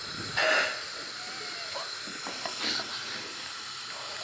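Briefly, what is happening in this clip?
Steady hiss of a covered aluminium pot of curry simmering on a gas stove, broken by four sharp metal clanks of pot and lid.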